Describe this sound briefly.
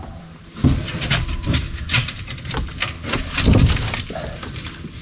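Irregular knocks and thumps of sheathing panels being handled against the wooden attic framing, a few of them much louder than the rest.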